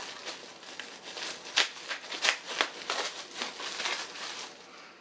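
Plastic bubble wrap crinkling and crackling in irregular bursts as it is handled and unwrapped by hand. It goes quieter shortly before the end.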